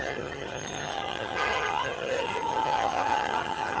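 Street crowd chatter over road traffic, with a vehicle horn tooting briefly about one and a half seconds in.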